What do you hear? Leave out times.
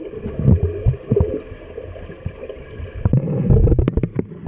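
Underwater pool sound heard through a submerged camera: muffled churning water and bubbles with irregular thumps from swimmers' kicks and strokes, over a steady hum.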